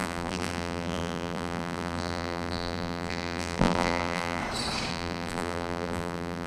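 A single sharp knock about three and a half seconds in, with a short ringing tail in a large hall, over a steady low hum. A few brief high squeaks of sports shoes on the court floor.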